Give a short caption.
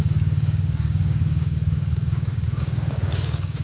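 Gloved hand scraping and scooping loose soil out of a dug hole to free a wild yam tuber.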